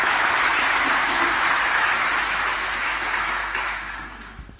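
Audience applause, dying away about four seconds in.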